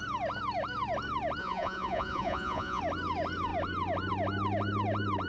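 Police siren sounding a fast yelp, its pitch swooping up and down about three times a second, over a steady low hum that stops about five and a half seconds in.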